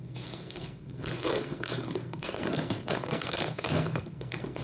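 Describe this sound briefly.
Plastic pouch of almonds crinkling and rustling in the hands as it is worked open, full of irregular sharp crackles.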